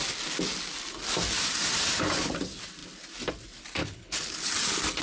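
Clear plastic packaging bags crinkling and rustling as they are handled and pulled about, with a few sharp clicks among the rustle.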